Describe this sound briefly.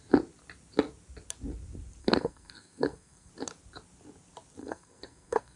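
A person biting and chewing dry chunks of edible clay.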